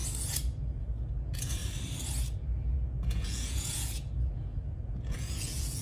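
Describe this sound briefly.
Steel fillet knife blade drawn along a wetted two-sided sharpening stone.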